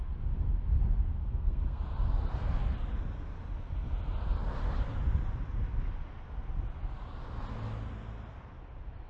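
Strong gusty wind buffeting the microphone in uneven swells, with a distant Airbus A300-600 freighter on approach faintly underneath.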